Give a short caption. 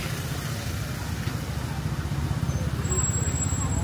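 Night-time city street ambience.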